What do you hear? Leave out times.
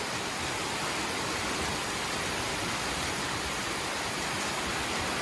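Heavy downpour, a steady hiss of rain.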